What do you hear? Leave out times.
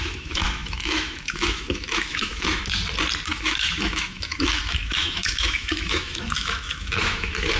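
Crisp crunching and chewing of battered fried chicken with perilla leaves, close-miked, with several people biting in a dense stream of sharp crackles.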